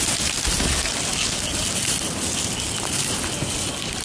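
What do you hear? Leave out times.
Dry wheat stalks crackling and rustling, with a few sharp snaps scattered through.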